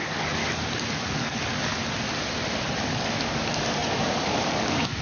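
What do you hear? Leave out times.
Steady rushing noise of rain and wind buffeting the microphone.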